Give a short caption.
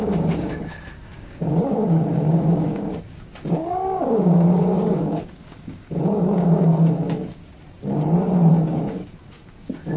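Domestic cat yowling again and again during mating, as the tom mounts and grips a female in heat.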